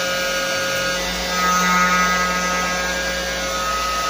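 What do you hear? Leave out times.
Handheld heat gun running with a steady motor hum.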